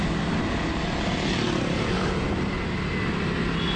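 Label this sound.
motorcycle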